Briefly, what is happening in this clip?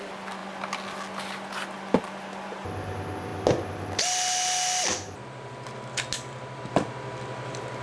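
Screws being driven through rubber feet into a wooden speaker cabinet with a small powered driver, in short whirring bursts with rapid clicking runs between them.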